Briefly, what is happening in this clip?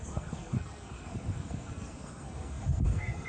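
Wind gusting against the microphone.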